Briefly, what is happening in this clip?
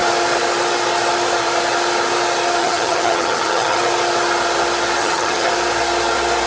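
High-speed countertop blender blending walnuts and water into nut milk.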